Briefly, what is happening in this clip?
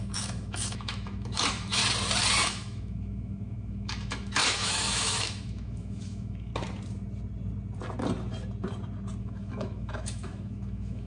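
Scattered clicks, knocks and rattles of hand tools and metal and plastic engine parts as the carburetor and cover parts are unfastened and lifted off a small engine.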